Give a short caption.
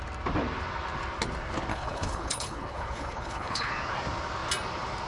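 Engine idling with a steady low rumble.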